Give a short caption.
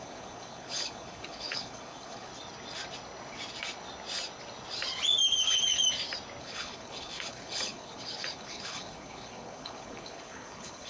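Small electric RC motor and propeller on a converted RC plane being throttled up.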